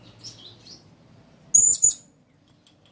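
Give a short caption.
Blue-crowned hanging parrot (serindit) calling.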